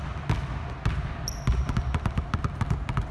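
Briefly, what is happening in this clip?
Basketballs dribbled hard and fast on a hardwood gym floor, a rapid run of bounces echoing in the hall, at times two balls going at once.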